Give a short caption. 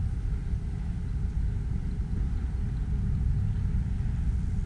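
Steady low rumble of outdoor noise, unbroken and with no clear events.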